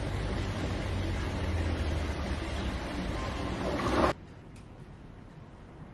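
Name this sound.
ocean surf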